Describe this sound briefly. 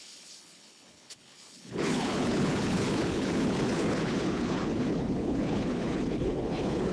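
Space Shuttle Atlantis launching.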